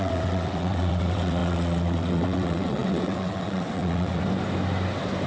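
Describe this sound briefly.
Kubota DC-70 combine harvester's diesel engine running steadily at working speed with an even pulsing throb, as the machine crawls through deep, sticky mud that it sinks into.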